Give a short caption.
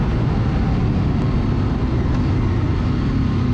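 Honda VFR800X Crossrunner's V4 engine under way, its pitch climbing and dropping several times as the rider works the throttle, over steady wind and road rush from riding.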